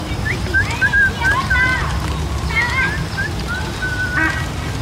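Birds calling: short, thin, pitch-bending calls repeat in quick succession over a steady low rumble.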